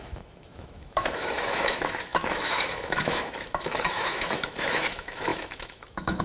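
A wooden spatula stirring steamed mussels in a pot: the shells clatter and scrape against each other and against the pot for about five seconds, after a single sharp knock near the start.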